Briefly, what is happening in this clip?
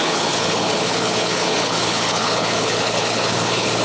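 Steady loud ramp noise of a pushback tug's engine and the Airbus A330-200's jet whine as the airliner is pushed back.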